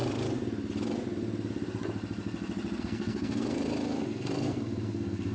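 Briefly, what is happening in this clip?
Lenka MXGP 20 mini trail bike's 110cc four-stroke automatic engine running at idle, with the throttle blipped several times so the revs rise and fall back.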